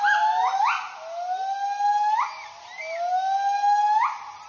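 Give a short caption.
White-handed gibbons giving their territorial hooting call.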